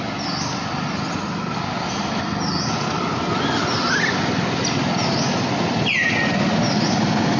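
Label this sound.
bird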